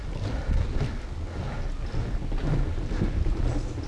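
Mountain bike tyres rolling over the wooden slats of a north-shore boardwalk: a steady low rumble with a few sharp knocks, under wind buffeting the camera microphone.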